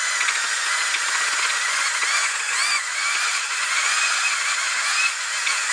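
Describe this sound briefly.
Stainless-steel Vita-Mix blender running at high speed, grinding cashews into nut butter while a wooden tamper pushes them into the blades. The audio is sped up, so the motor is heard as a high, hissy whine with small rises and falls in pitch.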